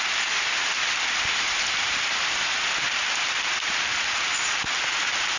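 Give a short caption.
Rain falling steadily on the autumn foliage of a forest, an even hiss of drops on leaves.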